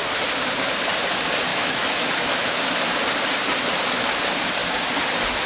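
Flowing water rushing steadily over rocks, a loud even rush with no break.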